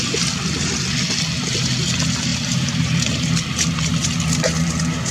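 ATR 72 turboprop airliner taxiing, its engines and propellers giving a steady low hum.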